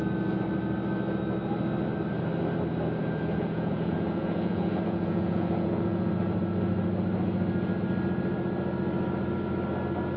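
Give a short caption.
Diesel railcar running, heard from inside the passenger cabin with a steady engine drone.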